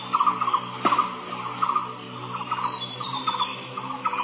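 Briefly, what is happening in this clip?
Loud, steady insect chorus.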